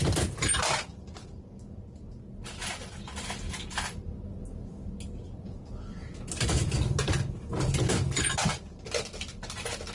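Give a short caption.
A Dillon Square Deal B progressive reloading press being cycled by hand: metallic clanks and clicks of the lever, ram and indexing shellplate.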